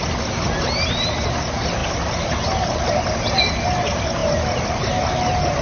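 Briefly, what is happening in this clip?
Steady ambient background hiss with faint, short high chirps scattered through it.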